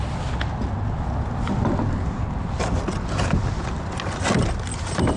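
Small metal rudder hardware clicking and clinking as it is handled, with a few sharp clicks in the second half, the loudest about four and a half and five seconds in, over a steady low rumble.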